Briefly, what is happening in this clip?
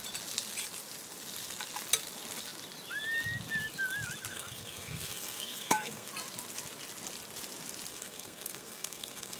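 Nettles frying in a hot pan over campfire embers.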